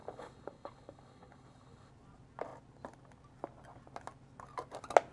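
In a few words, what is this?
handling noise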